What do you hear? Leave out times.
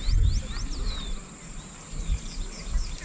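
Low, gusty rumble of wind on the microphone.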